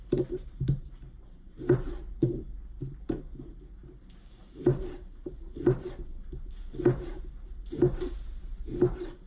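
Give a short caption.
Knife slicing a tomato on a wooden cutting board.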